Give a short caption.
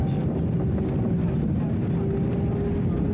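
Cabin noise of an Airbus A319 landing and rolling out.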